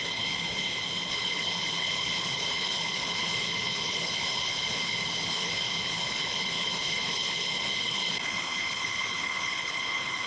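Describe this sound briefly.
F-16 jet engines running on the ground: a steady, loud, high turbine whine with a few fixed tones.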